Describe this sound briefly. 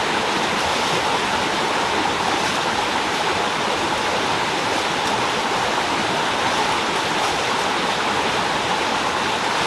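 Steady rushing of a forest stream, with a few sharp snaps as plant stems and leaves are broken off by hand.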